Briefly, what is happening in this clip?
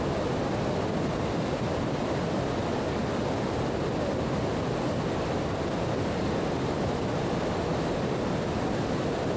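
Winooski River in flood after heavy rain: a steady rush of fast, churning floodwater over rapids.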